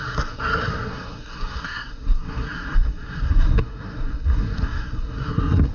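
Yamaha SR150 motorcycle engine idling steadily, with several knocks and rattles near the end.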